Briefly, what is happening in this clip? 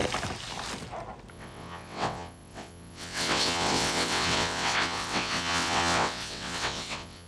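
Crinkling and tearing of a padded paper mailer with a bubble-wrap lining being torn open and handled, in bouts of dense crackle with short pauses between.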